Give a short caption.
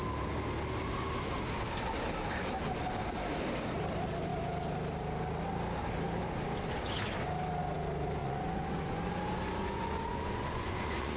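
Onboard sound of a SodiKarts RT10 rental go-kart's Honda GX270 single-cylinder four-stroke engine running under load.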